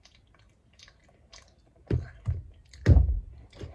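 Chewing a hotteok (Korean sweet pancake), with soft knocks and clicks as a squishy toy is pressed and set down on a tabletop. The two loudest knocks come about two and three seconds in.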